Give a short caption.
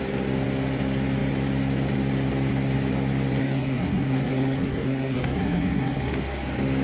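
Steady drone of an aircraft's engine heard from aboard.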